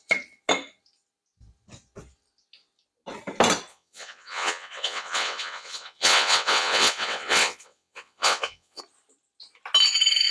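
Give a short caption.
Kitchen handling sounds: scattered knocks and clinks of utensils and dishes.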